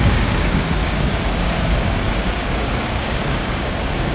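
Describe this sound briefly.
Steady rumble of road traffic.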